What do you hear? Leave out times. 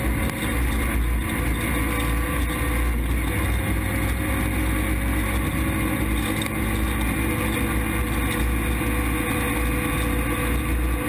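Škoda Felicia rally car's engine under hard acceleration, heard from inside the cabin.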